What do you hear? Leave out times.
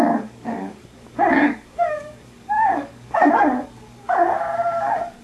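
Puppies barking and yipping in a rapid string of short, high barks.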